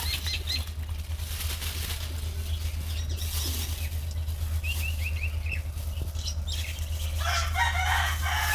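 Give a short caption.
Thin plastic bags crinkling and rustling as they are handled and emptied of raw shrimp and fish.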